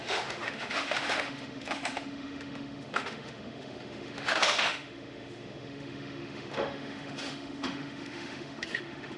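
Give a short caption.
Wooden-handled claw hammer driving nails through a metal ceiling molding into a wooden backer board.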